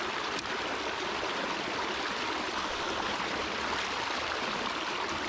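Steady rushing of running water, like a stream, with no change throughout.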